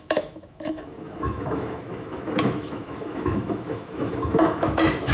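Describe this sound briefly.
Kitchen handling sounds: clinks, knocks and scraping of a metal tin and utensils against ceramic bowls as canned beans are served.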